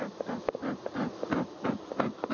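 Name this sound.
bee smoker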